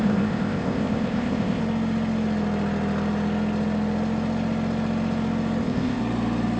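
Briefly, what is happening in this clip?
Compact tractor engine running steadily at raised throttle while its hydraulic grapple picks up a log, its pitch dipping slightly a few times under load.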